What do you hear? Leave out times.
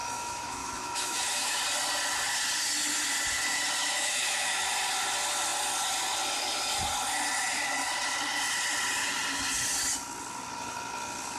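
Vertical belt sander running steadily while a steel blade is pressed against the belt to grind its edge.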